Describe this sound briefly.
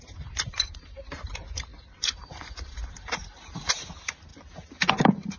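Chewing and mouth smacking of someone eating braised pork belly, heard as many short irregular clicks.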